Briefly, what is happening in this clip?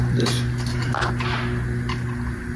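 Scattered sharp metallic clicks and clinks of a hand tool and parts being worked on an aluminium V12 cylinder head with its camshafts fitted.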